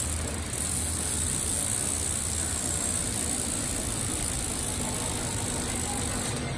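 Steady loud rushing noise with a low hum underneath, unbroken throughout, like a roar of wind or machinery.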